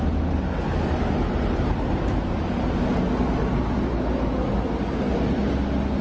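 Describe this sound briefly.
Mercedes-Benz G550's twin-turbo V8 running at low speed as the SUV crawls over a steep ramp and arch obstacle: a steady low rumble with a few faint clicks.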